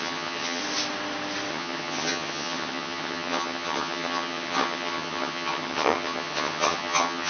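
Screwdriver tip clicking and ticking against a small metal screw as it is turned into the plastic front cover to fix the thermostat, in irregular light ticks. A sharper click comes right at the start, and the ticks cluster more thickly over the second half.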